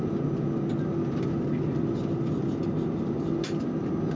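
Steady cabin noise inside a Boeing 737-300 taxiing at idle: its CFM56 engines and air system making a constant hum with a steady tone running through it. A few sharp clicks come through on top.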